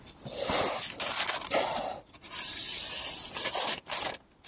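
Freshly sharpened Kai Shun chef knife slicing through a sheet of printed flyer paper, a dry rasping hiss with paper rustling, in two long stretches with a short break between. This is a paper-cutting test of the edge after the burr has been removed on the 1000-grit stone.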